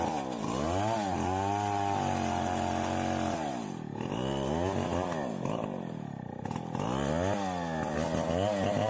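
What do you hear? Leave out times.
Two-stroke chainsaw cutting into the trunk of a large mahogany tree at high revs. Its engine pitch sags and picks up again several times as the bar works through the cut.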